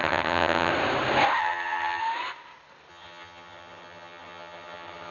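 A car going by with a short tyre squeal, loud and noisy, that cuts off abruptly a little under two and a half seconds in. A quieter steady hiss follows.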